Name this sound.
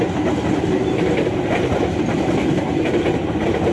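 train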